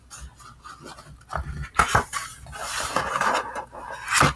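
A paper page of a picture book being turned by hand: two light taps, a soft papery rustle as the page sweeps over, and a louder tap near the end.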